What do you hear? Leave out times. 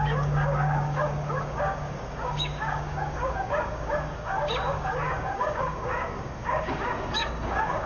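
Four dogs left outside barking nonstop, with rapid, overlapping barks throughout.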